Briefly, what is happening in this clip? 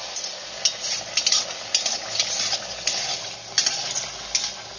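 Semolina pitha batter dropped into hot oil in a kadai: a sudden loud sizzle that settles into a steady frying hiss.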